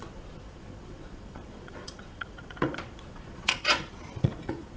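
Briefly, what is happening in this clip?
Irregular light clicks and taps from a hemostat and a circuit board being handled.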